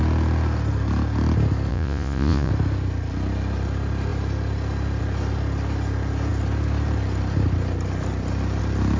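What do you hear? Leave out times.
An engine running steadily with a heavy low hum, with scattered rattles and knocks over it.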